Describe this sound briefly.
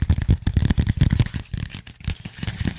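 A mandala colouring book handled and riffled right at the microphone.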